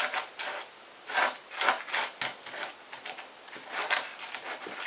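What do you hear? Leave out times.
Short, irregular scrapes and taps of small objects handled on a wooden workbench as match heads are crushed into powder for a homemade igniter.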